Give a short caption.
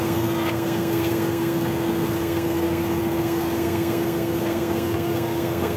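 Outrigger fishing boat's engine running steadily under way: a constant drone with one strong steady hum, over the rush of water and wind.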